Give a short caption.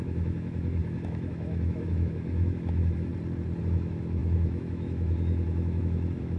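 BMW adventure motorcycle engine idling steadily while stopped.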